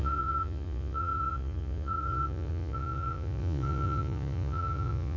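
Case 580 backhoe loader's reversing alarm beeping at one pitch about once a second, sounding while the machine is in reverse. Its diesel engine runs underneath, and the engine note shifts up about halfway through.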